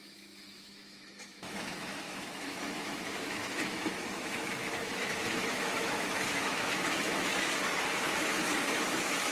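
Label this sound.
model train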